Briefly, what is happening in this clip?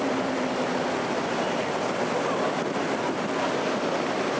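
Motor tour boat running at speed: a steady engine drone under the rush of its churning wake.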